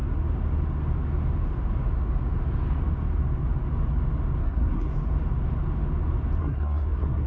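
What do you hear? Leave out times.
Steady low rumble of a car driving at road speed, heard from inside the cabin: engine and tyre noise on the road surface.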